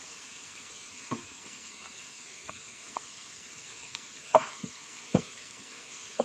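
A long-handled digging tool striking into earth: a handful of dull thuds and knocks at uneven spacing, the loudest a little past the middle, with a quick pair near the end.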